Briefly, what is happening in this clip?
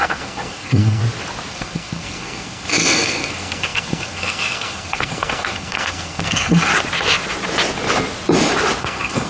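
Two cats right at the microphone: faint rustling and clicks.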